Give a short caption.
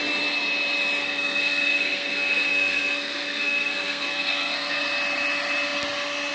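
Handheld stick vacuum cleaner running with a steady high motor whine as its nozzle is worked over a long-haired cat's fur.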